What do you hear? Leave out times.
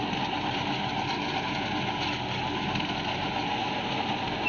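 Mahindra Arjun 605 tractor's diesel engine running steadily under load, driving an 8.6 ft Jagatjit super seeder whose rotor churns through straw stubble and soil.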